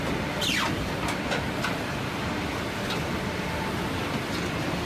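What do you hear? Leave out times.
Steady rushing noise of an automatic paper loader and guillotine cutter line running.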